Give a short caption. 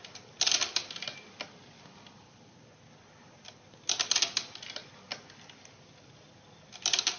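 Monroe Model K mechanical calculator, casing removed, being hand-cranked: each turn of the crank gives a short clatter of quick metal clicks from the mechanism.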